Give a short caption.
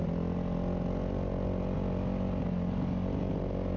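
Yamaha WR250F dirt bike's four-stroke single-cylinder engine running under way, its pitch rising and dipping again and again as the throttle is rolled on and off along the trail.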